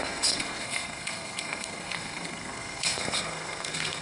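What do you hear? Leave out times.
Scattered light clicks and taps of the plastic body and chassis of a Trix Express D-Zug model railway coach being handled and fitted back together.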